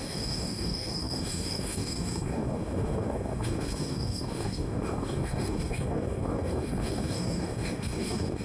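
Passenger express train running, a steady loud rumble of wheels on the rails. A high metallic wheel squeal sounds over it, stops about two seconds in, and comes back briefly near the end.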